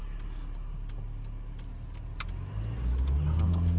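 Car engine heard from inside the cabin, idling steadily, then revving up and getting louder about three seconds in as the car pulls away from the junction and accelerates.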